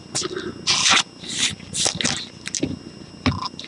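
Trading cards being handled in gloved hands, sliding and scraping against one another: a few short, quiet rustles and scrapes, the clearest about two seconds in.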